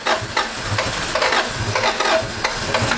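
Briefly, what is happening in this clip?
1993 Honda Civic's B18B1 four-cylinder engine being cranked over and over by the starter, firing fitfully but not catching: a no-start that persists after a new igniter and ignition coil.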